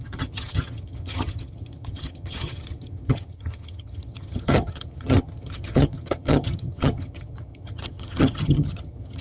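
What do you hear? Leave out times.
Chef's knife chopping on a plastic cutting board.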